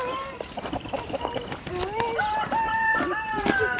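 Chickens give short clucks, then a rooster crows once from about two seconds in: one long call that falls away at the end.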